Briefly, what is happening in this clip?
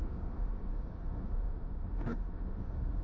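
Steady road and tyre noise heard inside a car driving on a wet road, mostly a low rumble.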